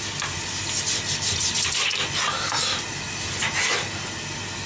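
Kitchen knife slicing a cooked octopus tentacle on a plastic cutting board: a few short, soft cutting strokes with the blade meeting the board, spaced a second or so apart.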